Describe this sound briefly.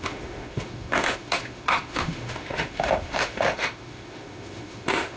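Small screwdriver and laptop-case handling sounds: irregular clusters of sharp clicks and light rattles as the screws of a Dell Latitude E6540's bottom cover are undone and the cover is worked loose and lifted off, with a few duller knocks.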